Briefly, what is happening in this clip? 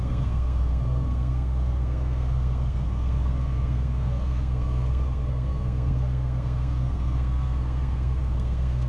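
Evinrude 90 outboard motor running steadily under way: a constant low drone with a thin, steady high whine over it.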